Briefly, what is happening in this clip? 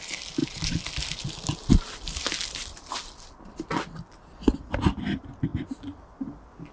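Cardboard bike box being handled.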